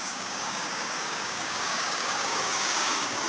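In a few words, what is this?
ambient noise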